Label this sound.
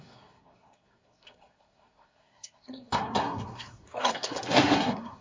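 metal drawer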